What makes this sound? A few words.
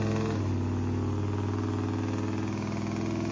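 truck engine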